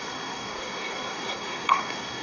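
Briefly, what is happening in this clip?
Newborn baby making short sharp little mouth and throat sounds.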